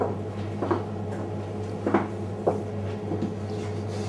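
Handling sounds as butcher's string is pulled and tied around a stuffed turkey leg on the work surface: four short soft knocks, then a brief rubbing hiss near the end, over a steady low hum.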